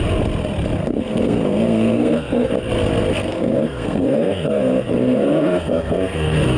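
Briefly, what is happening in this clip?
KTM 150 XC two-stroke single-cylinder dirt bike engine, revving up and dropping back again and again as the throttle is worked through tight turns, with a few knocks from the bike over bumps.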